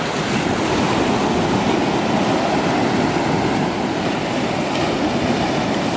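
Ocean surf breaking and washing up onto a sandy beach, a steady rush of waves.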